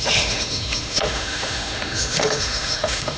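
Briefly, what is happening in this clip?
Outdoor water sounds: sloshing and sudden splashes come and go.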